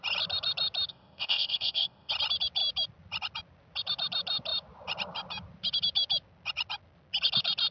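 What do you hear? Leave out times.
16-day-old Japanese tit nestlings calling inside the nest box.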